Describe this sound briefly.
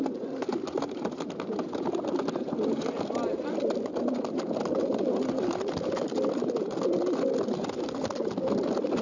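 A large group of racing pigeons cooing together in transport baskets: many overlapping coos that blend into one continuous, steady sound.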